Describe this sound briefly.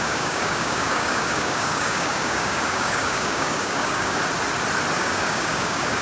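Whitewater rapids rushing steadily over boulders, a constant, even sound of churning river water.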